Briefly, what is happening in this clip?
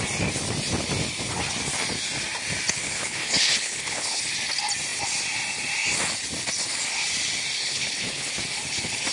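EVA sole moulding press and workshop machinery running, with a steady hiss over a rumble.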